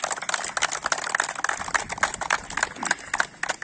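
A group of people applauding by hand: a quick, irregular patter of many claps that thins out near the end.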